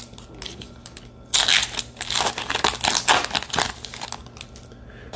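Foil wrapper of an NBA Hoops trading-card pack crinkling in the hands as it is pulled open around the cards, in irregular bursts that are busiest through the middle.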